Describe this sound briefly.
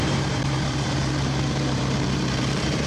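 A CAT mini excavator's diesel engine runs with a steady low hum, with road traffic passing.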